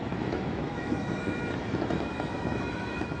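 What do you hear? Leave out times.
New Year's fireworks and firecrackers going off all over a city: a dense, nonstop crackle of many bangs near and far.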